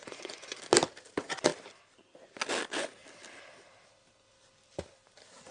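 Packing tape on a cardboard shipping box being pierced with a pen and torn open: a few sharp snaps about half a second in, then a short rip with cardboard rustling, and a single tap near the end.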